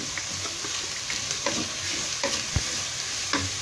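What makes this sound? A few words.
frying food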